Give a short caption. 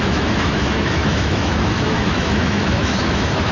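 Norfolk Southern freight train's cars, mostly covered hoppers, rolling past at steady speed: a continuous rumble of steel wheels on rail with scattered clicks as the wheels cross rail joints.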